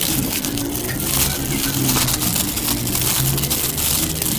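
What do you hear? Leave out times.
Plastic courier mailers and poly bags being handled and pulled open by hand: irregular crinkling, rustling and tearing of thin plastic packaging.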